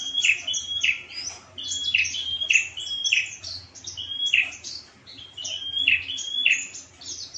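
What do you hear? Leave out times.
Caged red-headed prenjak calling over and over.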